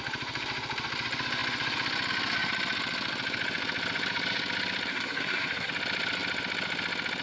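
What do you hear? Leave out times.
Quick Capung Metal two-wheel hand tractor's small single-cylinder diesel engine running steadily under load while tilling a flooded paddy.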